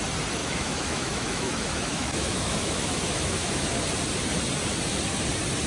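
Steady rushing roar of a large waterfall and rapids, an even noise without let-up.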